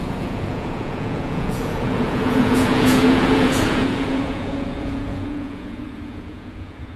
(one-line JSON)
{"title": "hochdahl, bahnhof, gleis", "date": "2008-04-19 10:44:00", "description": "mittags, ein - und abfahrt einer s-bahn, kommunikationen auf dem bahngleis\nproject: :resonanzen - neanderland soundmap nrw: social ambiences/ listen to the people - in & outdoor nearfield recordings", "latitude": "51.22", "longitude": "6.94", "altitude": "137", "timezone": "Europe/Berlin"}